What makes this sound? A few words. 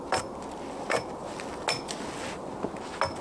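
axe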